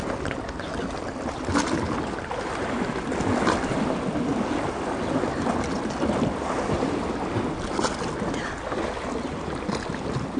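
Sea waves washing in: a steady rush of water, with a few sharp clicks now and then.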